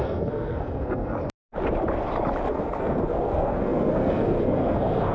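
Water rushing and splashing against an action camera's waterproof housing, with wind buffeting the microphone into a heavy rumble, as a surfboard pushes through whitewater and onto a wave. The sound cuts out completely for a moment about one and a half seconds in.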